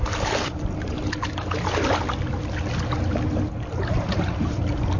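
Seawater splashing and trickling at the side of a small boat, with a short rush of noise near the start and scattered little splashes, over a faint steady hum.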